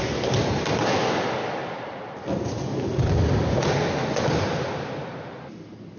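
Bare feet thudding and sliding on a wooden gym floor with the sharp snaps of a karate gi as punch combinations are thrown, in two quick runs, the second starting about two and a half seconds in. The sounds echo in the hall.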